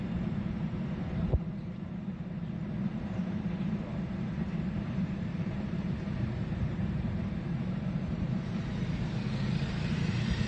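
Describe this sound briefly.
Distant container freight train rolling past.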